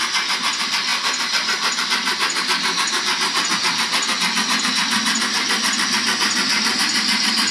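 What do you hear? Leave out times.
Hornby 28xx 2-8-0 model locomotive's Zimo sound decoder playing recorded GWR steam exhaust through a small 28 mm tender speaker: a rapid, even beat of chuffs, growing slightly louder as the loco draws nearer.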